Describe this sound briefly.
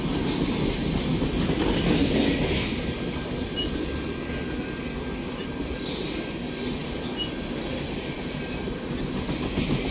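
A train rolling steadily past on the rails, its wheels clicking over the rail joints.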